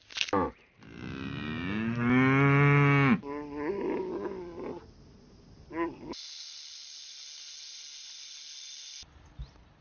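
Cow mooing: one long, loud call about a second in that drops in pitch as it ends, followed by shorter calls. A sharp snap comes just before it, and a steady hiss lasts about three seconds in the second half.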